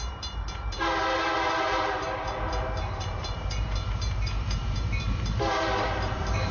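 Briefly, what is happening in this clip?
Diesel freight locomotive's multi-chime air horn sounding the grade-crossing signal, long, long, short, long, over the low rumble of the engines working upgrade.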